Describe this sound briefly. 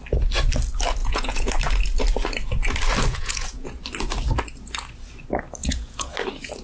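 Close-miked mouth sounds of eating ice cream cake: spoonfuls being bitten, crunched and chewed.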